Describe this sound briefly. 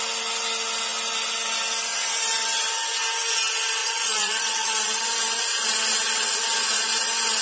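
Atomberg BLDC mixer grinder switched on with a click.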